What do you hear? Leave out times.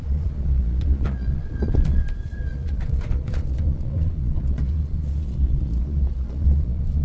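A car's steady low rumble of engine and tyres on a wet road, heard from inside the cabin.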